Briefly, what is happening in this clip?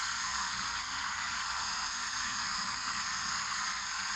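Abrasive media blasting nozzle running continuously: a steady, loud hiss of compressed air and grit with no pauses.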